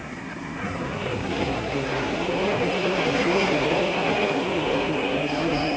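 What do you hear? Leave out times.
Rumbling rush of noise from a rocket exploding and breaking up in flight.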